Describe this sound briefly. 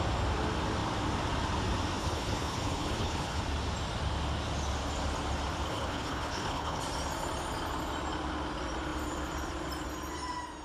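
Two coupled Class 150 Sprinter diesel multiple units running into the station.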